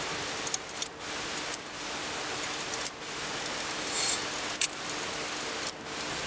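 A few light metallic clinks and some handling noise as fingers work the rear axle nut and chain adjuster of a bicycle wheel hub, over a steady background hiss.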